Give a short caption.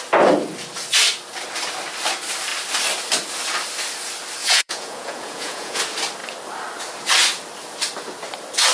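Blue masking paper and plastic sheeting crinkling, with masking tape being pulled off the roll and pressed down while a car body is masked for paint.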